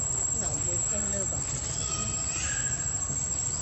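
A steady high-pitched insect drone runs throughout over a constant low rumble, with faint murmured voices in the background.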